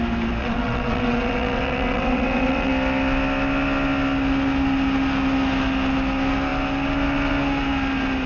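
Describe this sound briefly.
Motorcycle engine running under way, its pitch climbing and falling several times with the throttle, with steady wind and road rush underneath.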